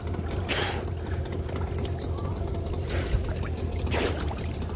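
Water sloshing and splashing right at the microphone held at the surface, with three louder splashes: about a second in, at about three seconds, and just after four. Underneath, a small boat's outboard motor runs low and steady.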